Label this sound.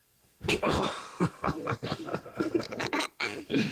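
child laughing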